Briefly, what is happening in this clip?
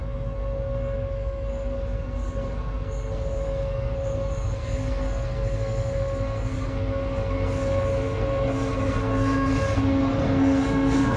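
CSR diesel-electric locomotive 5108 hauling a freight train of container flat wagons, its engine running with a steady drone as it approaches and passes close, growing louder.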